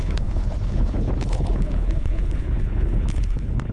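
Wind rushing over a moving camera's microphone, with a rumble and scattered crackles from snowboards scraping and chattering over firm halfpipe snow.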